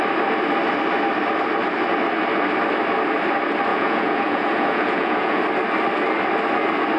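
Steady hum of a stationary diesel railcar idling, heard from inside the carriage.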